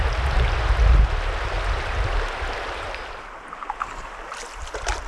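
Shallow creek water running past a canoe, fuller with a low rumble at first, fading to a quieter trickle through the middle, with a few light knocks near the end.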